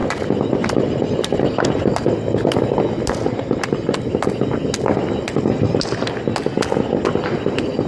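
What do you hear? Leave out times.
Many firecrackers and fireworks going off at once: a dense, irregular run of sharp pops and bangs with no let-up.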